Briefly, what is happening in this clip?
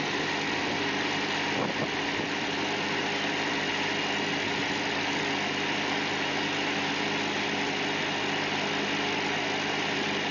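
Engine of an AUSA M150MC multiservice truck running steadily at a constant speed.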